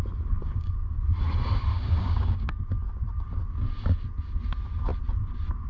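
Wind buffeting the microphone: a loud, uneven low rumble, with a faint steady hum and scattered small clicks underneath.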